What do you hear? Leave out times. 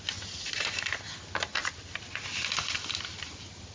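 Origami paper being folded and creased by hand, crinkling and rustling in irregular bursts with sharp crackles and short pauses between folds.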